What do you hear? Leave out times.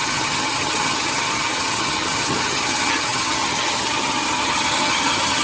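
Homemade band sawmill running steadily, its blade sawing lengthwise through a large mahogany log on the carriage.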